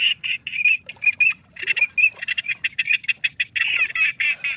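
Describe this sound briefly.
Duck quacks repeating over and over in a quick, steady rhythm.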